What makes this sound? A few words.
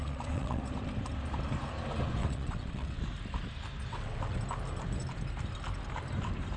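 horse hooves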